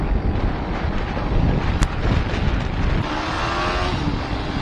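Royal Enfield Hunter 350's single-cylinder engine running at road speed under steady wind noise on the microphone. There is one sharp click about two seconds in, and a brief pitched tone a little after three seconds.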